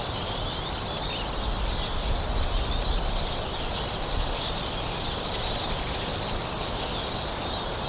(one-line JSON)
{"title": "Sasiono, forest path towards the sea - sparrows gathering", "date": "2015-08-17 11:14:00", "description": "hundreds of sparrows chirping and pacing around the trees. i have never seen them in those woods so it was a very unusual event. they flew away a bit when i approached but still were very active.", "latitude": "54.79", "longitude": "17.74", "altitude": "12", "timezone": "Europe/Warsaw"}